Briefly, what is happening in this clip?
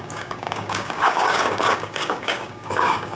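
Unboxing handling: rustling and crinkling of plastic zip bags, a foam sheet and paper booklets being lifted out of a small cardboard box, with irregular crackles and light taps.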